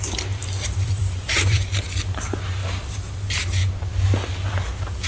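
Snow crunching and scraping as a kettle is pushed and scooped through a snowdrift to fill it with snow, in several short crunches a second or two apart.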